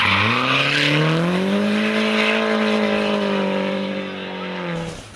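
Ford Escort RS Cosworth rally car's turbocharged four-cylinder engine powering out of a hairpin: the revs dip briefly under half a second in, then climb steadily for about two seconds and hold high before the sound drops away about four and a half seconds in.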